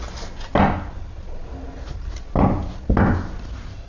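Three sharp knocks from a tarot card deck being handled on a table: one about a second in, then two close together near the end.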